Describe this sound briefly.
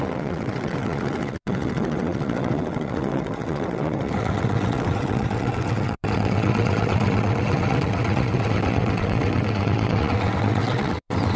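A motorboat engine running steadily, a low hum with water and wind hiss over it, breaking off for an instant a few times.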